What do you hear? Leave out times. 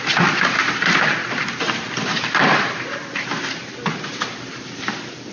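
Puppies scrabbling and shuffling over wood shavings in a plastic pool: scattered soft rustles and small clicks from paws on shavings and plastic.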